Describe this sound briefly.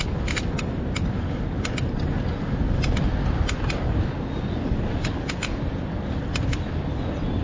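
Bicycle riding noise: a steady low rumble of wind and tyres.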